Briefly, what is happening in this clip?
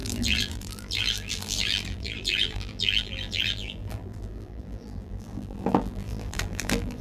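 Plastic candy wrappers crinkling and tearing as they are opened by hand, in bursts of rustling with pauses between, and a few sharp clicks.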